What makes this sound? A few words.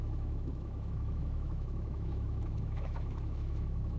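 outboard motor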